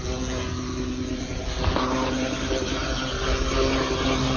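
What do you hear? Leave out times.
Small electric motor of an HO-scale brass model streetcar whining steadily as it runs.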